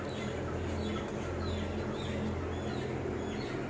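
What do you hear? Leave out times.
Many broiler chickens cheeping, short high calls repeating throughout, over a steady low electrical hum and running machinery noise from the blower panel and fans.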